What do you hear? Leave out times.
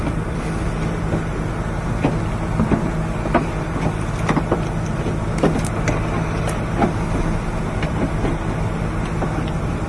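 Scattered light clicks and taps of gloved hands working a stubborn plastic rod clip off the outer door handle's linkage rod inside a pickup's door, over a steady low hum.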